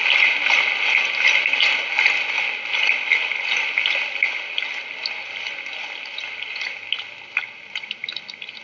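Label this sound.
audience applause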